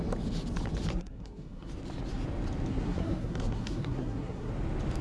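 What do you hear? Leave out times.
Loud, steady rumble and roar inside the passenger cabin of a Boeing 767 during its gear-up emergency landing, with a low hum under it and knocks from the handheld camera.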